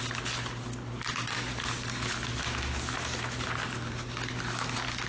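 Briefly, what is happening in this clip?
A sheet of paper being folded and creased by hand into a paper airplane: irregular rustling and crinkling in short bursts, over a steady low hum.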